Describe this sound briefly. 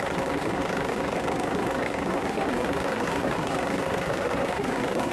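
Rescue helicopter hovering close overhead, its rotor and engine noise loud and steady as a crewman is lowered on the winch cable.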